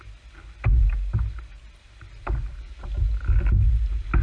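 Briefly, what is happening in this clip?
Water splashing and lapping against a plastic sit-on-top kayak as a hand dips and moves in the water beside the hull, with irregular knocks on the hull and a low rumble.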